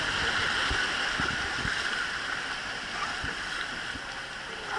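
Rushing white water of river rapids alongside a wooden river boat: a steady noisy rush that gradually fades as the boat moves into calmer water.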